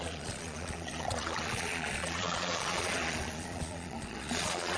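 Water rushing and splashing, surging louder about two seconds in and again briefly near the end.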